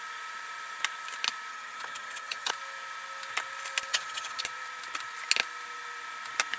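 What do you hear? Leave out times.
A steady electrical hum with small, irregular crackles and clicks scattered through it.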